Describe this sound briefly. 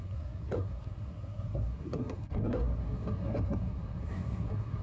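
A molded plastic liftgate trim panel is handled and pressed into place, giving scattered sharp clicks and knocks of plastic against the metal liftgate.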